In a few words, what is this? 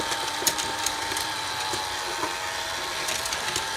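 toy car track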